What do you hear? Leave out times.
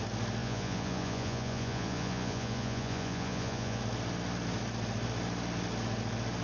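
Arc welding set humming steadily under an even hiss.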